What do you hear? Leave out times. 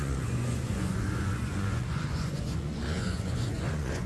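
A pack of motocross bikes' engines racing together, revving and rising and falling in pitch as the riders work the throttle over the track.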